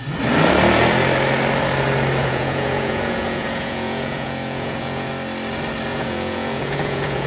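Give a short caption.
Supercharged engine of a Chevrolet Silverado pickup revving hard through a burnout, with its rear tyres spinning in smoke.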